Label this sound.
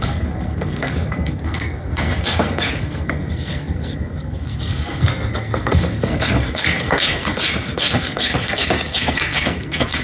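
blood pressure cuff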